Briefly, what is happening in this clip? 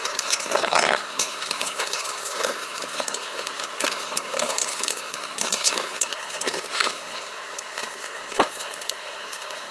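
Sped-up assembly sounds of a fat-tyre e-bike's front end: scattered metallic clicks, knocks and rattles as the front wheel, fender and headlight are fitted to the fork.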